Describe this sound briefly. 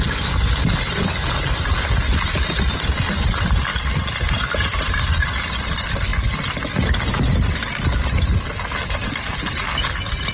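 Mauna Loa's erupting lava: a steady crackling hiss full of small pops.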